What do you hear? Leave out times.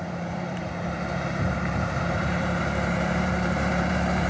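A bus drives past on the road.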